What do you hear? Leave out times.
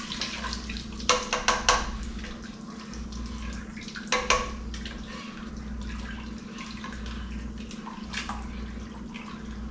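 Ice being stirred into hot curing brine in a pot: water swishing.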